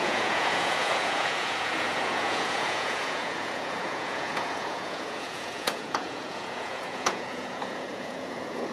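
Steady rushing wash of water from a small boat moving through the harbour, slowly fading, with a few sharp clicks about five and a half and seven seconds in.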